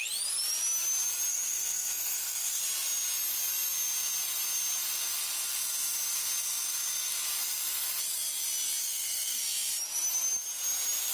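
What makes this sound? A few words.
angle grinder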